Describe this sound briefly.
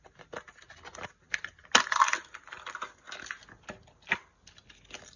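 Close handling of a Kinder Joy toy and its packaging: plastic wrapper crinkling and tearing, a paper leaflet rustling, and small plastic parts clicking as the toy is put together.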